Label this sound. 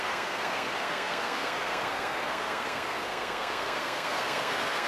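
sea waves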